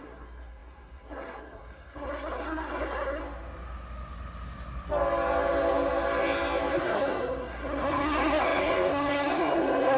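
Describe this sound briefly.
GE ES44AH diesel locomotive sounding its horn for a grade crossing in several blasts, the last one long.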